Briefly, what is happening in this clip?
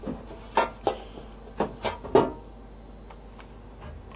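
Sheet-metal way covers on a Tormach CNC mill knocked and clattered as they are lifted and handled among metal chips, in a string of sharp knocks.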